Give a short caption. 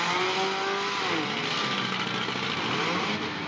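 Several four-cylinder compact-car engines revving hard, their pitch repeatedly rising and falling and overlapping, as demolition derby cars accelerate, reverse and ram one another.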